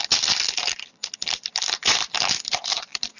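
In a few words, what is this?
plastic sleeve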